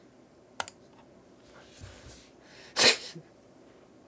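A man's short, sharp, breathy burst of laughter about three seconds in, after a single click near the start.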